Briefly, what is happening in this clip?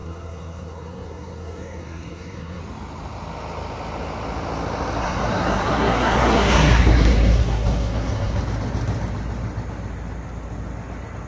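A motor vehicle passes close by on the road.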